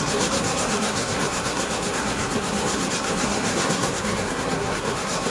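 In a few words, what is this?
pastel drawing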